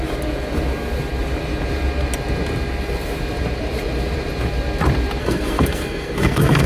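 Several sharp knocks and clicks of hands working loose plastic and metal parts inside a stripped car dashboard: one about four and a half seconds in, another a second later, and the loudest cluster near the end, over a steady low hum.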